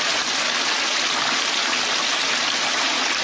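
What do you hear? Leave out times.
Steady rushing water, like a stream or a waterfall.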